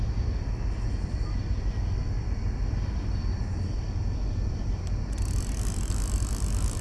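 Steady low rumble throughout. From about five and a half seconds in, a conventional casting reel is cranked to wind the line in, adding a higher whir over the rumble.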